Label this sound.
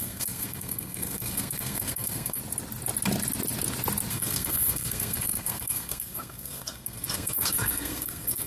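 handling noise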